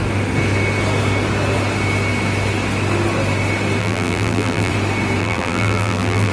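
Steady low machine hum with a faint, steady high whine above it, typical of kitchen ventilation or refrigeration running, with a few light clicks near the end.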